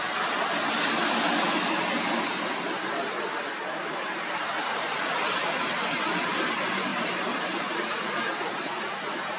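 Steady rushing wash of sea surf on a shingle beach, an even hiss with no separate breaks or calls standing out.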